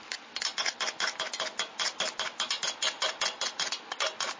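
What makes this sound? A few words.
hammer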